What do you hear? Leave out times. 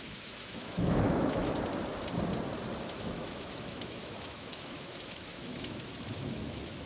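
Steady rain throughout.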